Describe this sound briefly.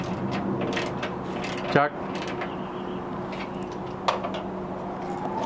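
Scattered light clicks and clatter of hand work in a car's engine bay, with tools and fittings being handled around the radiator plumbing.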